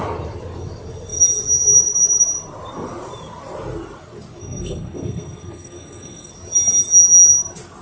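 Brakes of a Yutong ZK6890HGQ city bus squealing twice as it slows in traffic, each a high-pitched steady squeal lasting about two seconds, over the low running of the bus, heard from inside the cabin.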